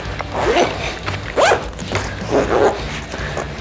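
Zipper on a fabric waist pack being drawn in short pulls, about four, as the zipper pulls are moved to the side the pack will be torn open from.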